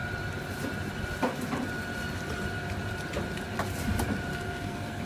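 Steady low mechanical hum with a faint high whine over it, and a few soft clicks.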